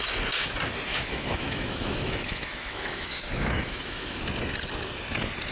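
Scattered light clicks and taps of small metal parts and fasteners being handled on an aluminium CNC router frame during assembly, with a duller knock about three and a half seconds in.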